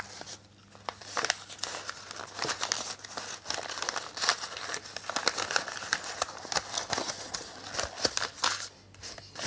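Brown kraft-paper wrapping being unfolded and crinkled by hand, a busy run of irregular rustles and crackles, over a faint steady low hum.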